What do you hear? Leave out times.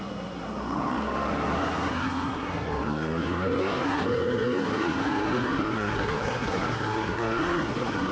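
Yamaha R1's crossplane inline-four accelerating hard under full throttle, its note climbing and broken by quick upshifts.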